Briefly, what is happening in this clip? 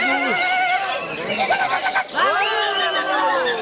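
Several caged cucak hijau (green leafbirds) singing at once in competition: fast, varied phrases and rapidly repeated trilled notes overlap in a continuous dense chorus.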